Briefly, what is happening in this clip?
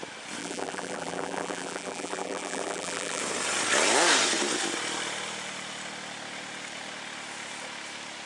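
Kawasaki ZXR 750 sport bike's inline-four engine accelerating hard.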